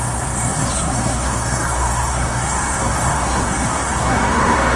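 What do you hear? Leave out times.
Steady road-traffic noise with a high, even insect buzz above it.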